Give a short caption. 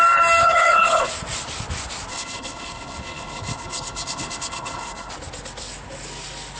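Stiff hand scrub brush scrubbing a wet, freshly sanded concrete countertop to wash off the concrete dust.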